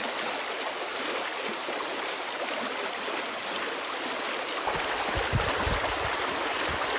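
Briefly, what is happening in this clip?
Shallow stream running over rocks: a steady rushing and gurgling of water.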